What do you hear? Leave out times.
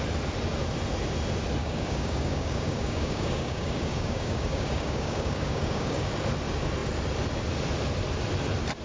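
Airbus A320 rolling slowly along the runway after landing: a steady low rumble of its jet engines at taxi power.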